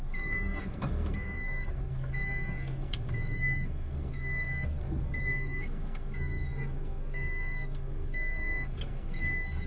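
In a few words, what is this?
reversing alarm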